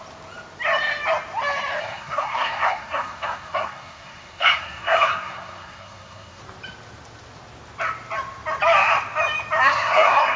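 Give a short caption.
A pack of beagles baying from a distance while trailing a rabbit, in runs of short, rapid barks broken by brief pauses.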